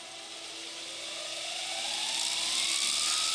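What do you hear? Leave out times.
Belt grinder running with a hardened san-mai Damascus steel sword blade ground against the belt.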